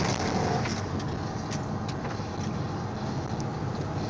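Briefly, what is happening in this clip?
Pontiac Grand Prix GXP's V8 engine running hard at speed, heard from inside the cabin over road and wind noise.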